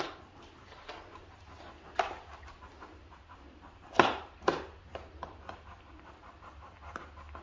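A German Shepherd dog sniffing at a rug and the floor in short snuffs, with scattered light taps and a couple of sharper knocks about four and four and a half seconds in.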